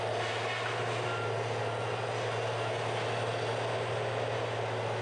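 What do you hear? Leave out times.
Diesel engine and hydraulics of a wheeled feller buncher running steadily under load as it works through a bamboo stand, a constant drone with a few faint crackles now and then.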